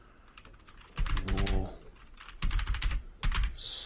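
Computer keyboard typing: a quick run of keystrokes that starts about a second in, after a short pause.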